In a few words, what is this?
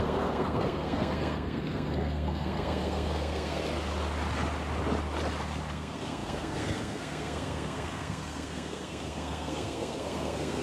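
ocean waves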